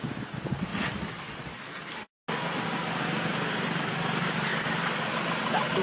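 A motor running with a steady low hum after a brief dropout to silence about one and a half seconds in. Before the dropout there is general outdoor background noise with a few faint clicks.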